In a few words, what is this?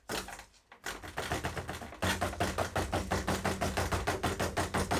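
plant pot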